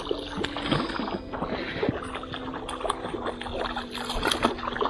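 Hooked rainbow trout thrashing and splashing at the water's surface during the fight, a run of irregular splashes.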